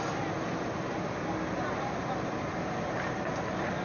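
Diesel engine of a backhoe excavator running steadily as its bucket digs into soil and broken road, with people talking around it.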